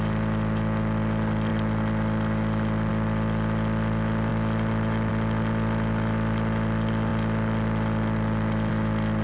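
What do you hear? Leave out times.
KTM SMC supermoto's single-cylinder engine running hard at high revs on track, heard from the bike itself.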